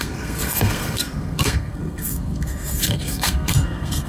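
Digimon trading cards being flipped through by hand, each card slid across the stack with a short, faint swish or flick, about half a dozen times.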